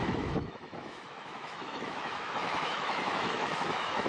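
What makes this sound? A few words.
freight train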